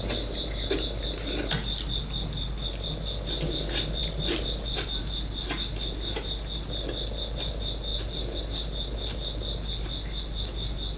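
A high chirp pulsing evenly several times a second, steady throughout, the kind a cricket makes. Under it are faint scattered soft clicks of a tabby cat licking and eating from a small saucer.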